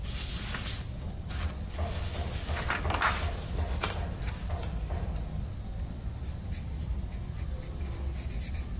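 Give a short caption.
Pen writing on paper.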